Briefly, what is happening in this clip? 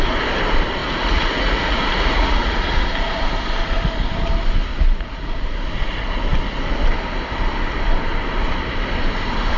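Wind buffeting the microphone in uneven gusts, with ocean surf washing onto the beach behind it.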